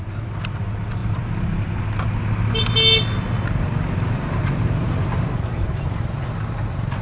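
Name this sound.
vehicle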